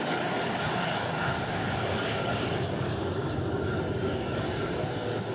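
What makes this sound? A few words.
jet engine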